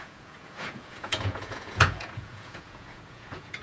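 A few faint knocks and clicks in a quiet room, with one louder thump about two seconds in.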